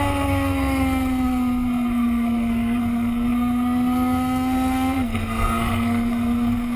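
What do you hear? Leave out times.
Yamaha YZF-R1 inline-four engine running at steady cruising revs.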